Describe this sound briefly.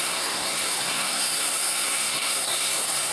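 Steady hiss of distant city traffic, heard from high above.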